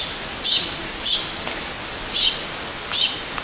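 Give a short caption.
A bird calling in the forest: about eight short, high chirps, irregularly spaced, over a faint steady hiss.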